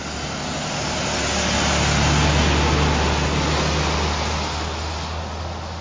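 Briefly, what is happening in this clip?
Heavy timber truck driving past.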